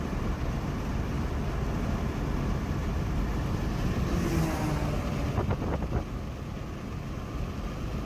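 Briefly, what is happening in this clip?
Car driving at highway speed, heard from inside the cabin: steady engine and road noise.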